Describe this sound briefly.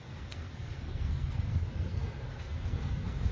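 Double-stack intermodal freight train's well cars rolling past on the rails: a steady low rumble of wheels and cars that swells and eases, with a faint high whine now and then.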